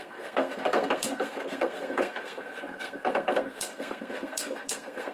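Sharp, irregular clicks and knocks from working a gas stovetop to light a burner, spread through the whole stretch.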